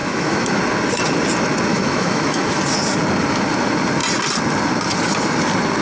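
Canister gas stove burning steadily under a lidded aluminium pot that is being brought to a simmer, with a few light metal clinks from the cookware, the loudest pair about two-thirds of the way through.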